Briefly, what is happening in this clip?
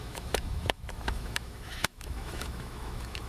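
Handling noise from a handheld camera while a phone and its charging cable are worked: scattered small clicks and rustles over a steady low rumble.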